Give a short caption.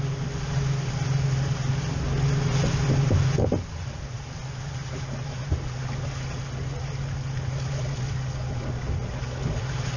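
Outboard motor running at low speed with a steady low hum.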